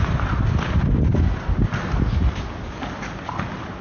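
A horse's hooves striking sand footing at a canter: dull, heavy thuds that are loudest between about one and two and a half seconds in, with one sharper knock among them.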